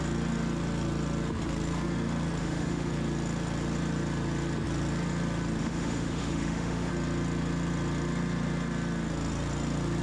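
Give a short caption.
Commercial walk-behind lawn mower's engine running steadily under load as it mows grass, an even, unbroken drone with no change in speed.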